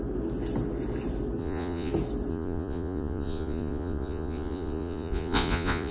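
Hands shaping raw minced beef into a patty, with quiet handling sounds and a few sharp pats near the end, over a steady low hum.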